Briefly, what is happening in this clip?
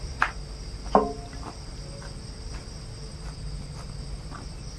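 Crickets chirring steadily in the background while wet feathers are plucked from a scalded chicken in a metal basin.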